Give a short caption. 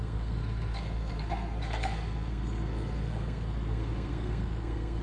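Komatsu excavator's diesel engine running steadily.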